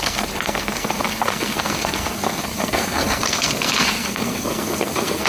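Hooves of a gemsbok running on dry, sandy ground: a quick, irregular run of knocks and clicks.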